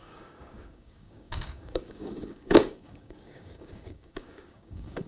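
Handling noise from a handmade accordion bellows and its wooden frames: faint rustling with a few light knocks, the sharpest about two and a half seconds in.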